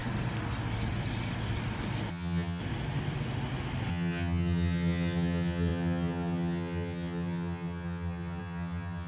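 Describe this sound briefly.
Motor vehicles running in a parking lot.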